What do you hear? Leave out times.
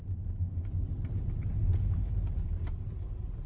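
Steady low rumble of road and engine noise inside a moving car's cabin.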